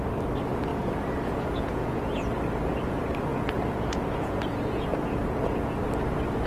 In a small fishing port, Next to the pier, The sound of the tide, Birds singing
Zoom H2n MS +XY